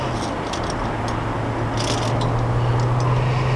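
Metal carabiners clicking and scraping against a via ferrata steel safety cable, in short scattered ticks, with one sharp metallic click near the end. A steady low hum runs underneath.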